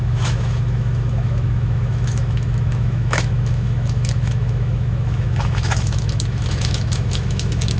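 Plastic bags of model-kit sprues crinkling and clicking as they are handled, with one sharper click about a third of the way in and a run of crackles near the end, over a steady low hum.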